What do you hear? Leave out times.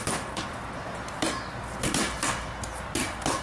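A red rubber ball being slapped by hand and bouncing on a concrete patio during a game of handball: about a dozen sharp, irregularly spaced smacks.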